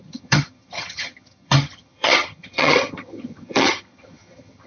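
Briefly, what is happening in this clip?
Hockey card packs and their cardboard box being handled and set down on a glass counter: several short rustles and a few sharp knocks.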